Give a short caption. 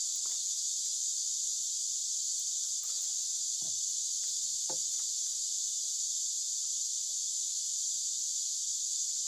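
Steady, high-pitched drone of an insect chorus, with faint taps and clicks of bamboo strips being laid and woven by hand a few times.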